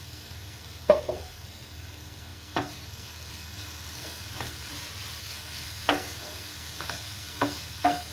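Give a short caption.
Coconut, jaggery and cashew filling sizzling gently in a non-stick frying pan while a wooden spatula scrapes and knocks against the pan.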